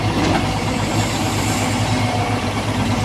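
Diesel engine of a Caterpillar tracked excavator running steadily while it works, a low even drone, with a dump truck's engine close by.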